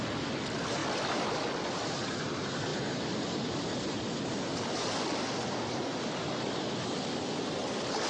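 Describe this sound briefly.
Sea waves and wind.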